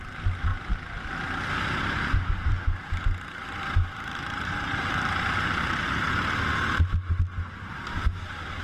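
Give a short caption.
Onboard sound of a rental go-kart's engine at race pace, its note rising and falling in pitch as the kart slows for and accelerates out of corners, with heavy low rumbling and thumping on the camera mount.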